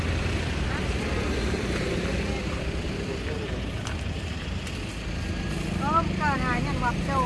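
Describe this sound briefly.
Busy roadside market ambience: a steady low rumble of traffic and engines.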